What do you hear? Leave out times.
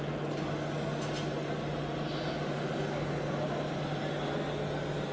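Steady diesel-truck engine sound from a radio-controlled scale tipper truck's sound unit as it works.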